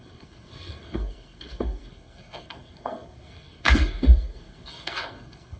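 Soft knocks and thuds as diced butter cubes are picked off a plastic cutting board and dropped by hand into a food processor bowl of flour, a few faint ones at first and the loudest about three and a half seconds in.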